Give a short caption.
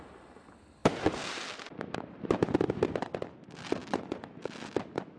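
Dominator Air Aid multi-shot aerial firework firing.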